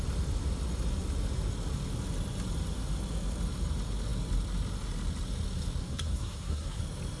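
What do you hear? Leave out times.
A moving car's engine and road noise heard from inside the cabin.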